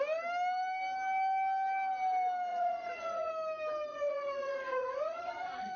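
Megaphone's built-in siren wailing: the pitch sweeps up quickly, then slides slowly down over about five seconds, and sweeps up again about four and a half seconds in.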